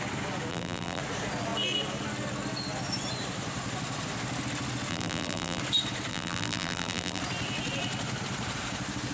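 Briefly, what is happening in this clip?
Motorcycle engines running at low speed with a steady low hum, mixed with crowd voices and street noise.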